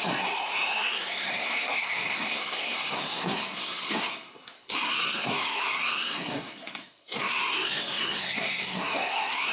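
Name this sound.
toy motorcycle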